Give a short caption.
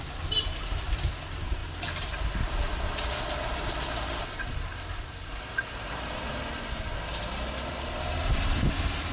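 John Deere 6930 tractor's six-cylinder diesel engine running steadily as the tractor drives past, pulling an Arcusin AutoStack bale stacker.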